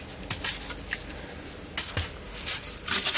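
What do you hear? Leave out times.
Scattered sharp clicks and knocks, typical of handling utensils and food during cooking.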